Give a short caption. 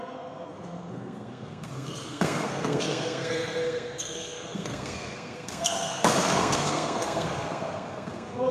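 Badminton doubles play: sharp racket hits on the shuttlecock at irregular intervals and players' footsteps on the court, echoing in a large hall, over steady chatter and calls from spectators.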